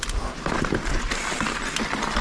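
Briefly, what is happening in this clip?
Mountain bike riding a dirt trail.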